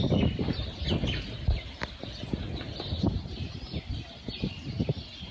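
Birds chirping in short sweeping calls over irregular low thuds and rumbling.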